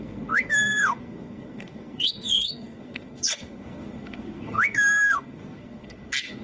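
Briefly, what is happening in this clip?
Indian ringneck parakeet calling.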